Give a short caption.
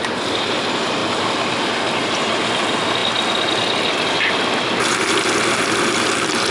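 Steady rushing of the nearby river, broken by a few sharp clicks and taps of utensils.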